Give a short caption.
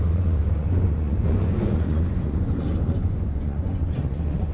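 Honda XRE 300 single-cylinder motorcycle engine running steadily on the move, with wind and road noise over it.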